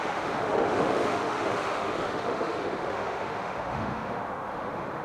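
Steady rushing roar of a Boeing 747-8F's four GEnx turbofans on final approach, still some way off, easing slightly near the end.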